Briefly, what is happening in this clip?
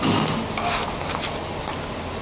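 Scattered light clicks and taps from handling a cake and a spoon on its cake board, over a steady background hiss.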